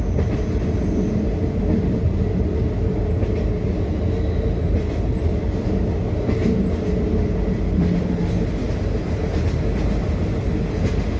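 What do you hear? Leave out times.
Passenger train running steadily at speed, heard from an open coach window: a continuous low rumble of wheels on the rails with faint, scattered clicks.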